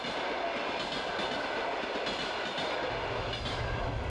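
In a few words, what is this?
train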